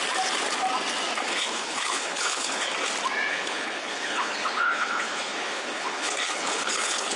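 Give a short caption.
Outdoor ambience: scattered sharp clicks and rustles.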